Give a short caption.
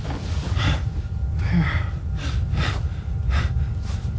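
A man breathing hard in about a dozen short, quick, ragged breaths over a low steady hum.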